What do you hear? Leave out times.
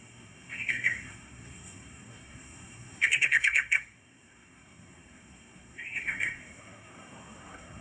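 Female yellow-vented bulbul (trucukan) calling.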